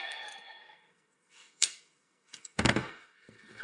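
Small steel parts from a power jack's gearbox clink and ring briefly against metal, then a sharp click and a heavy thunk as the metal gearbox housing is handled and set against the workbench.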